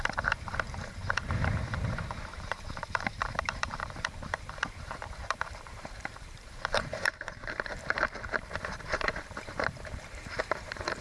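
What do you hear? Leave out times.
Fast river water splashing and gurgling right at an action camera held just above the surface, with a low rumble and many irregular sharp clicks and knocks against the housing.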